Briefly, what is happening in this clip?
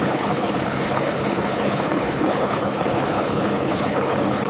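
Steady drone of an aircraft's engine heard from inside the cockpit on final approach: a dense, unchanging hum of many tones with a hiss over it.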